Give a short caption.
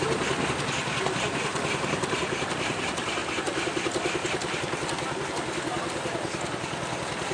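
Portable steam engine running at a steady speed, with a fast, even beat.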